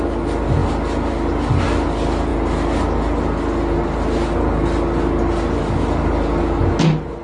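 Petrol generator running with a steady hum, with one sharp knock near the end.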